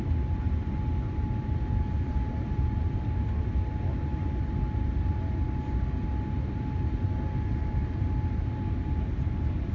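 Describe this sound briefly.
Steady cabin noise of a Boeing 787-8 on final approach with its flaps extended: a low, even rumble of airflow and engines, with one steady high tone running through it.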